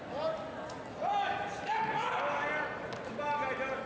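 Raised voices shouting across a large gym hall during a wrestling bout, in short, high-pitched calls.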